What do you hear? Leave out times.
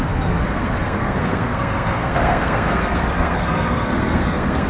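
Steady low outdoor rumble, with short high chirps repeating over it.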